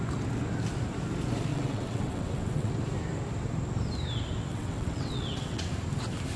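Outdoor forest ambience with a steady low rumble and a thin, steady high whine, broken by two short, high animal calls that fall in pitch, about four and five seconds in.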